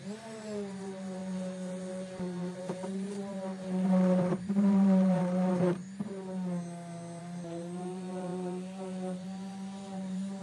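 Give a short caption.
A few sharp clicks and rustles as masking tape is torn and laid on a car bumper.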